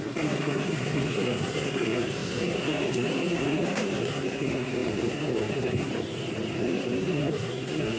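Steady mechanical rumble of running machinery with a faint high whine over it, and a single sharp knock about three and a half seconds in.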